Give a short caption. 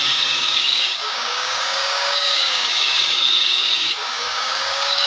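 Angle grinder with an abrasive disc cutting into the steel of a broken oil-palm harvesting sickle.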